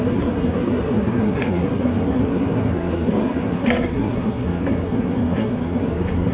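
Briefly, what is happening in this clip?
Hyundai crawler excavator's diesel engine running steadily under hydraulic load while clearing brush and stumps.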